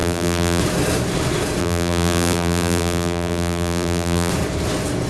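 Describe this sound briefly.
Steady machinery drone of a container ship, with several constant hum tones under an even rushing noise.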